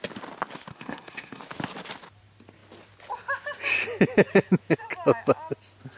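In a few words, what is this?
footsteps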